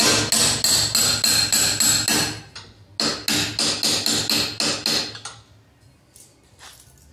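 Hammer striking the steel pin of a weld-on flag hinge clamped in a bench vise, driving the pin through the knuckle to reverse it: quick ringing metal-on-metal blows, three or four a second, in two runs with a short pause between them. A few faint knocks follow near the end.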